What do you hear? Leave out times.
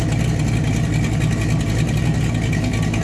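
Small-block Chevy V8 running steadily on an engine dyno.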